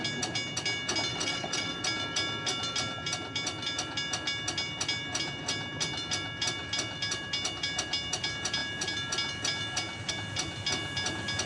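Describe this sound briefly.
Train wheels clicking over rail joints in a rapid, even rhythm, with faint high steady tones above.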